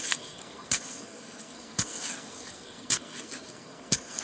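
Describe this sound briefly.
A metal-bladed digging tool on a long wooden handle stabbing and scraping into wet, sandy mud.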